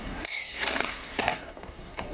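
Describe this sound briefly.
China cups and a teapot clinking and knocking on a table as tea is served. Short scattered taps run throughout.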